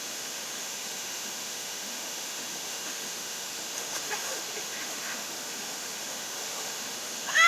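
Steady rush of a shallow forest stream running over rock cascades into a pool. Near the end a person gives a short, loud high-pitched cry.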